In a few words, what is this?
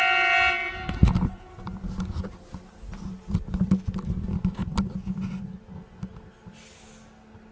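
train horn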